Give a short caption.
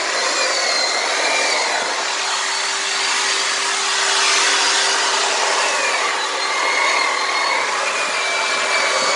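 Makita electric drum sander running continuously against cedar logs, scrubbing the wood. Its motor whine wavers up and down in pitch as it is pressed in and moved along, over a steady hum.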